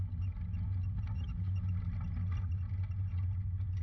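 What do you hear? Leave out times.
Engine of a Honda Talon 1000 side-by-side (a parallel-twin) running steadily under way on a rough dirt trail: a constant deep drone, with light rattling and clatter from the machine over the bumps.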